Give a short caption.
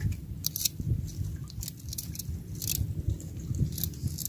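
Nylon handline and its bamboo spool being handled: small scattered clicks and scrapes over a low, uneven rumble.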